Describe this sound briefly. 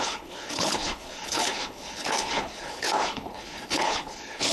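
Chef's knife chopping rhubarb stalks into small pieces on a cutting board.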